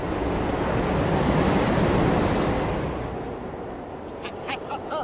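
Subway train running, a steady rumbling noise that eases off about three seconds in. Near the end a man laughs in short, hooked bursts that sound played backwards.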